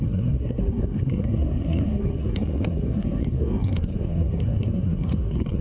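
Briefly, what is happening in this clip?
Steady low rumble of rushing air buffeting the microphone of a camera mounted on a hang glider's wing in flight.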